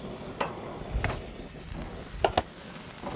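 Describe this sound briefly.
Olive-oiled corn cobs laid onto a hot gas grill's metal grates.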